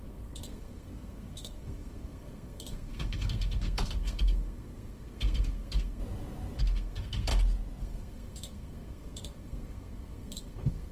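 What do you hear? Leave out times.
Typing on a computer keyboard in spurts of keystrokes with short pauses between, as names are entered into a spreadsheet.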